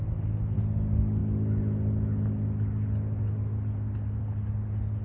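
Steady low mechanical hum, even in level throughout, with a faint click about half a second in.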